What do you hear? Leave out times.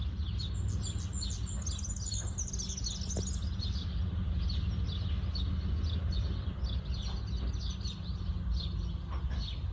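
Many birds chirping and singing in a dense chorus, over a steady low rumble.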